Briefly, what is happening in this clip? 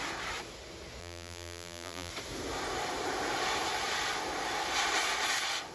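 K9 II two-motor high-velocity dog dryer running with both motors through its nozzle: a steady rushing hiss of forced air.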